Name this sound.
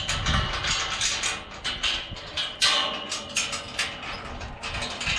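metal tubing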